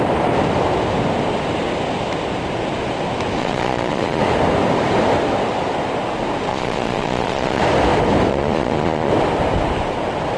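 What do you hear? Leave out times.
Rough sea in a storm: waves breaking and surging, with wind.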